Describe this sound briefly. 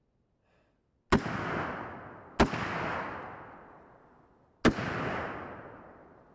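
Sig PM400 AR-15 pistol fired semi-automatically.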